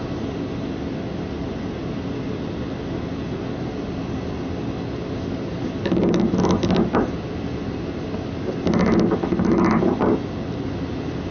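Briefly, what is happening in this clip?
Workshop sounds of work on a small knife with G10 handle scales: rubbing and scraping over a steady machine hum.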